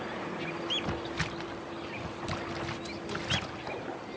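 Water splashing and sloshing in the shallows, with a few sharp knocks, while a bird gives short high chirps every second or two over a faint steady hum.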